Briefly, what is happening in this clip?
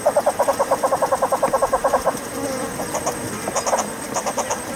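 Southern yellow-billed hornbills calling.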